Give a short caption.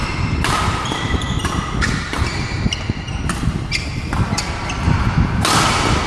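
Badminton rackets striking a shuttlecock in sharp, irregular cracks through doubles rallies, with court shoes squeaking in short high chirps. A steady low rumble runs underneath.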